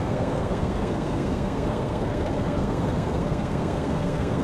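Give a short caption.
Diesel engines running in a U-boat engine room: a loud, steady, dense engine noise, mostly low in pitch, that does not change.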